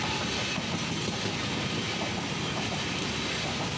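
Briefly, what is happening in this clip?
An express passenger train's coaches rolling past at speed, a steady rumble with wheel clatter.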